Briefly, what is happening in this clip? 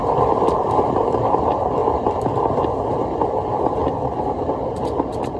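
Paint spinner turning a small canvas inside a hard plastic spinner box, whirring and fading as it slows.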